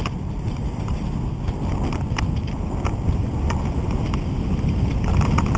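Wind buffeting the microphone and tyre rumble from an ICE recumbent trike coasting downhill on a concrete path, growing louder as it picks up speed. Scattered light clicks and knocks ride over it.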